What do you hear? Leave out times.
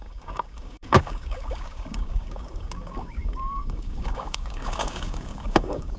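Wind rumbling on the microphone and water lapping at a small fishing boat.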